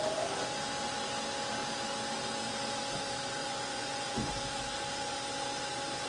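CNC mill running an automatic touch-probe cycle: a steady machine hum with two steady high tones. There is a short rising whine near the start, and a falling whine with a low thump about four and a half seconds in, as the axes move the probe.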